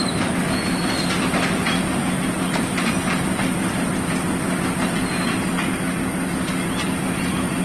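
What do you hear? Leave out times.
Passenger train rolling away along the track.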